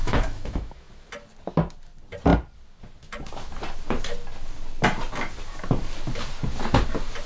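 Knocks and clinks of crockery as a baked pie in its dish is carried and set down on a table, the loudest knock at the very start, then a steady background hiss from about a third of the way in.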